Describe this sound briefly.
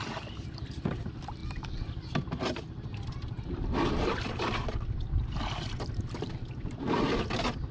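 Sounds aboard a small wooden rowing boat on open water.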